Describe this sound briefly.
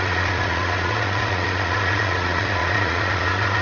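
Myford Super 7 lathe running steadily with a small bar spinning in its collet chuck during a light finishing cut, a low hum under a steady whine.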